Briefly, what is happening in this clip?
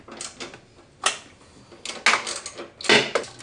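Irregular metallic clicks and knocks of a socket wrench and steel mounting bolts being worked loose from a Craftsman riding mower's steering support.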